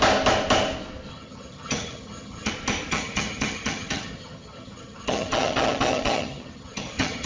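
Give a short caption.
Anyang pneumatic power hammer striking a hot steel knife blank on its dies.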